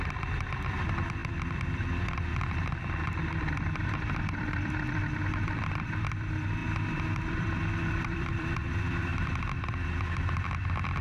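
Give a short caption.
Open-wheel race car's engine running hard at racing speed, heard onboard with heavy wind noise.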